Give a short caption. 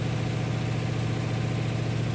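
Freshly rebuilt Mopar 318 V8 running steadily at a constant speed through straight pipes during its first-run break-in.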